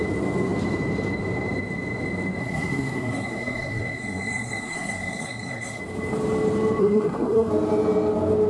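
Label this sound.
train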